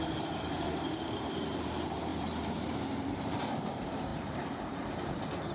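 Hino semi-trailer tanker truck driving past: steady diesel engine and tyre noise.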